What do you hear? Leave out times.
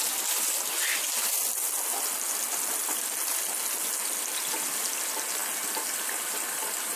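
Salon shampoo-bowl sprayer turned on, water spraying over a lathered scalp and splashing into the sink to rinse out clarifying shampoo.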